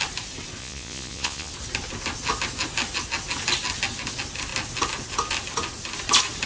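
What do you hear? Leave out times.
Hand wet-sanding with 1500-grit sandpaper on a freshly painted Harley-Davidson fuel tank: quick back-and-forth scratchy strokes of paper on wet paint, cutting the orange peel down to a dull finish.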